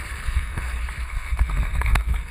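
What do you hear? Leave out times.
Motor vehicle driving slowly along a rough dirt road, heard from inside the cabin: a steady low rumble with road hiss and scattered rattles.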